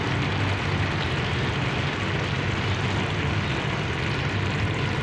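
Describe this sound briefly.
A pot of chana dal with potatoes cooking on the stove: a steady low rumble with faint scattered ticks and pops.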